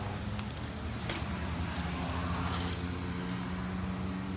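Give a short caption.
Steady low mechanical hum, like a motor running at a constant speed.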